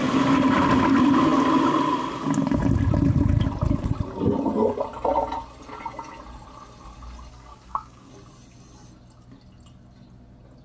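Slow toilet flush: water rushes down the bowl, breaks into uneven surges, and trails off about five and a half seconds in to a faint hiss.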